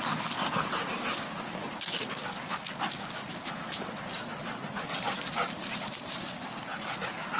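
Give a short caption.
A dog panting after play, with scattered small clicks and rustles.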